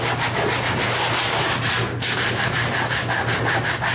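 Applicator pad rubbing leather conditioner into a leather chair in quick back-and-forth strokes, faint, with a short pause about halfway.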